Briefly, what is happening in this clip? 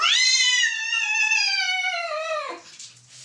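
Domestic cat caterwauling during mating.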